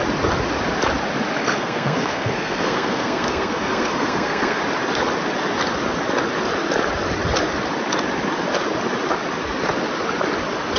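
Shallow, fast mountain river rushing over a pebble and stone bed: a steady rush of water, with a few faint clicks now and then.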